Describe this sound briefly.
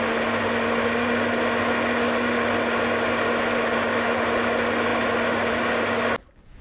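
Personal blend-and-go blender motor spinning up and running steadily while it purees a thick fruit smoothie in its jar.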